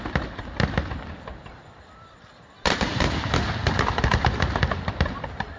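Fireworks salvo: a rapid string of sharp bangs from many shells bursting along a wide firing line, thinning out and fading. A second salvo of bangs breaks out about two and a half seconds in and trails off again.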